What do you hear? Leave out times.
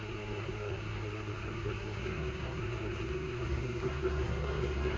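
Lexus IS350 F Sport's 3.5-litre V6 idling.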